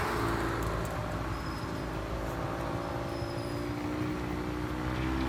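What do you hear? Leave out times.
Steady low noise of city traffic at a signalled intersection.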